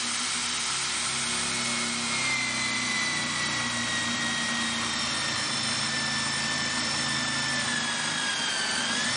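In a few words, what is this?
drill press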